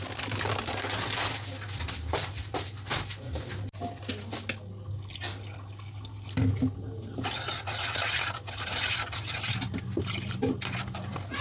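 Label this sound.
stirring spoon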